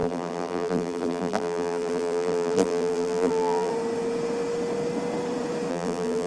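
Vehicle noise: a single steady whine that climbs slowly in pitch over a background of street noise, broken by two sharp clicks.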